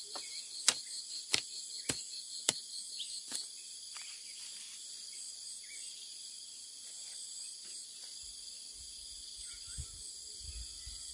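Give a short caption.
Insects chirring steadily in a high, fast-pulsing chorus.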